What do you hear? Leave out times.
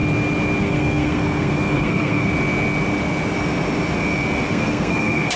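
Rotary drum dryer plant machinery running.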